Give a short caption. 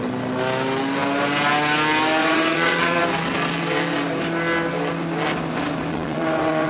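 Race car engine heard from inside the car's cockpit, running hard during a race.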